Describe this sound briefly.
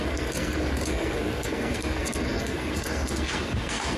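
Pot of green chicken pozole on the stove with a ladle in it: faint, irregular little clicks and pops over a low steady hum.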